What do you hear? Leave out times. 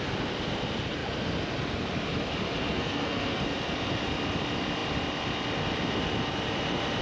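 Motorcycle riding steadily along a road: a continuous rush of wind and road noise on the microphone, with the engine's faint hum slowly drifting in pitch underneath.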